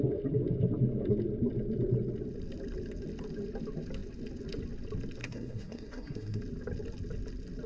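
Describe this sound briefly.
Scuba regulator exhaust underwater.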